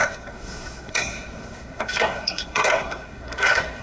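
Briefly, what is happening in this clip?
Steel pry bar and hand tools clinking and knocking against the rear lower control arm and its frame bracket, as the arm is levered to line up its bolt hole. The knocks are irregular and sharp, some ringing briefly.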